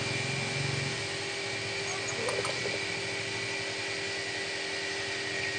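A steady mechanical hum with a few constant tones, like a fan or air-conditioning unit, with a brief faint voice-like sound about two and a half seconds in.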